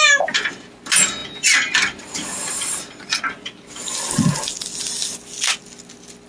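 Cat giving a short, falling yowl, then hissing and spitting several times, with another falling yowl near the end: a defensive warning.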